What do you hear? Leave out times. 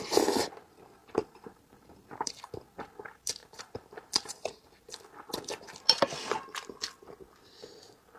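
Close-miked chewing of a person eating braised fish, with crunchy bites and many small wet clicks.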